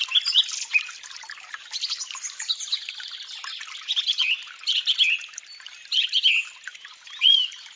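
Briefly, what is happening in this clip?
Birds chirping and singing throughout.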